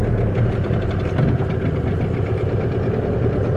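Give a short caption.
A small boat's outboard motor running steadily as the boat moves along the water, a constant engine hum with a steady mid-pitched tone.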